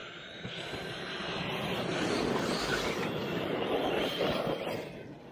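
Electric brushless RC monster trucks driving on a dirt track: motor whine and tyre noise that swell to a close pass from about one and a half to four and a half seconds in, dip, then build again near the end.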